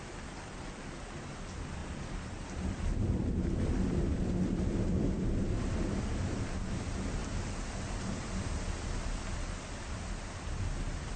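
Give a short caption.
Steady heavy rain in a thunderstorm.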